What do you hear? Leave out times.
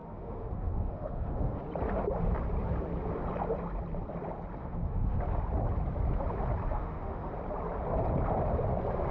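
Water rushing and swishing under a rider sliding feet-first down an open fibreglass body waterslide, with wind buffeting the microphone.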